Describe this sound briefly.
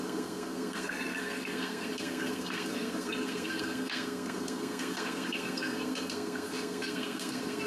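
Liquid yeast squeezed from a smack pack dripping and trickling into a glass jug of cooled wort: small wet drips and ticks.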